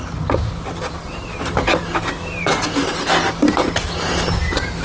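Scattered light taps and clicks of a thin balsa wood sheet being handled and pressed over the fuselage formers of a model aircraft.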